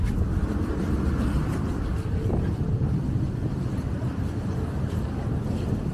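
Steady low rumble and general noise of a busy metro station entrance hall as people walk through it. No single sound stands out.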